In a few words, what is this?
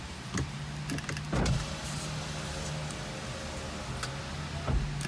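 power window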